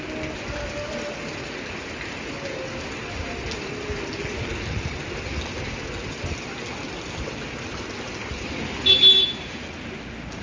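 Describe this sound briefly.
Steady rain falling on wet concrete and puddles.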